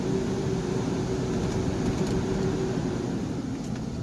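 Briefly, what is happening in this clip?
Car driving slowly along a dirt track, heard from inside the cabin. The engine runs with a steady note and the tyres crunch over the track.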